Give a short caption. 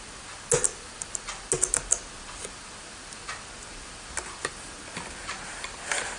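Clicking on a laptop's keys and buttons: scattered sharp single clicks.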